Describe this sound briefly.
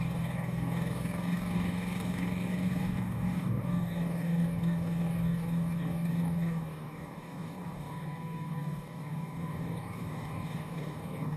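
Motorboat engine running steadily at speed while towing, with the rush of the churning wake.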